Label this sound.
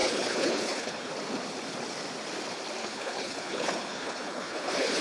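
ocean waves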